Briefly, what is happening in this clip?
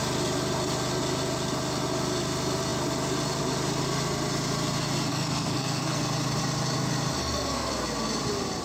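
Sawmill slabbing attachment, an engine-driven long chain bar, running steadily under load as it cuts through a log.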